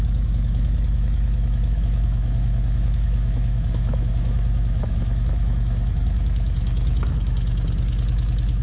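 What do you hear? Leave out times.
Motorcycle engine idling through freshly fitted Drag Specialties 4-inch black slip-on mufflers, with a deep exhaust note.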